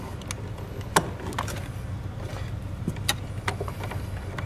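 Scattered small clicks and rattles of wires and blue insulated spade connectors being handled and pushed onto switch terminals, over a low steady hum.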